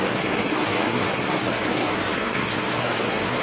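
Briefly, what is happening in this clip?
Ocean surf washing against a rocky shore: a steady, unbroken wash of noise with no distinct wave crashes.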